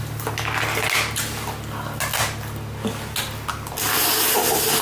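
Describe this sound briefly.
Close-miked sounds of boiled crawfish being peeled and eaten: shells crackling and snapping in irregular sharp clicks, with wet sucking and chewing between them. A faint steady low hum runs underneath.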